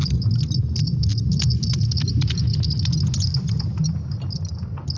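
Sonified Earth magnetic-field signals from ESA's Swarm satellites, converted to sound: a deep, steady rumble under dense crackling clicks and a high, pulsing tone.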